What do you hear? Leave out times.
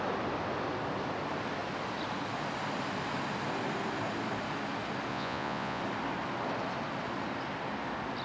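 Steady city background noise: an even hum of distant traffic.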